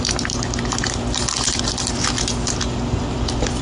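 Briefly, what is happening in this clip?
Clear plastic packaging crinkling and ticking in irregular bursts as fingers pick and peel it off a small figure.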